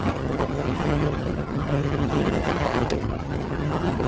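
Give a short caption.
Wind rushing and buffeting over the microphone, mixed with the running of a 2023 Suzuki GSX-8S's parallel-twin engine and tyre noise at steady highway speed: a dense, fluttering low rumble with no change in pace.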